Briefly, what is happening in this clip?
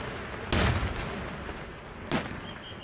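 Daytime fireworks.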